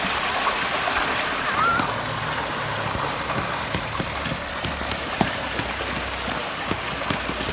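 Steady rush of flowing creek water at the falls, with a brief rising whistle about two seconds in and a few faint clicks and knocks in the second half.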